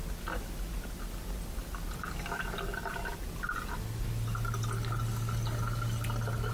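Dishwasher drain water running out into a kitchen sink drain, with a steady low hum that comes back in about four seconds in. The drain sounds good: the drain pump is emptying the dishwasher freely.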